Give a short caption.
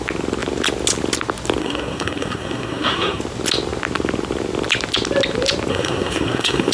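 Kitten purring faintly and steadily while dozing, with scattered sharp clicks over the first two-thirds.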